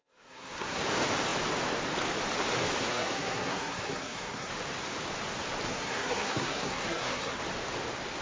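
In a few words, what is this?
ocean waves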